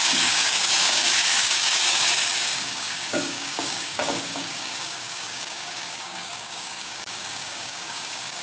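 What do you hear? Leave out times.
Whole shallots frying in hot oil in a pan, sizzling, with the clicks of stirring.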